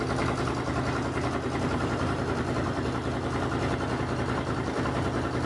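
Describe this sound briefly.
Northwest 80-D crane's engine running steadily with a strong low drone.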